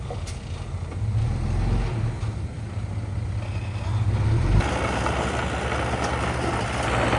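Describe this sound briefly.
Diesel engine of earthmoving machinery running steadily.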